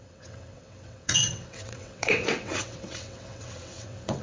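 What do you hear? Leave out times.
Metal spoon clinking against dishes in a short cluster of sharp clinks.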